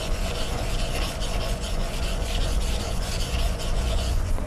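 Steel plane iron rubbed back and forth on a 4000-grit Japanese water stone: a steady gritty scraping of repeated honing strokes, polishing the edge up to a gloss.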